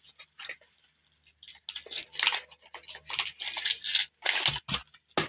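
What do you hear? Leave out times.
Handling noise: clicks, taps and light rustling as a small plastic motion-sensor light and its packaging are picked up and worked by hand, over a faint steady low hum.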